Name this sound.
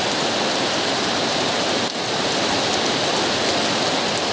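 rain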